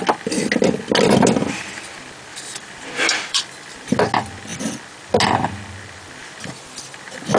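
Folding knives, among them a Rick Hinderer XM-24, handled and set down on a wooden tabletop: a string of irregular metallic clinks and knocks, some in quick clusters.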